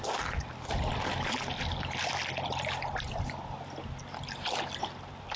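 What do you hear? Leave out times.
Water splashing and dripping in irregular bursts as a hooked carp is brought to the bank and into a landing net, over a faint steady low hum.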